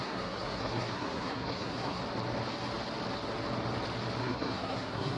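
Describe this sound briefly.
Engine running with a steady drone, mixed with wind noise on the microphone.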